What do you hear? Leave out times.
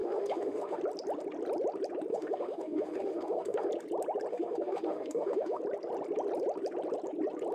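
Aquarium air bubbles rising through water: a steady, dense bubbling that does not change.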